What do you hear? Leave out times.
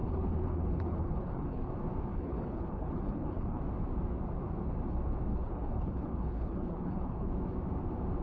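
Car engine and road noise heard from inside the cabin.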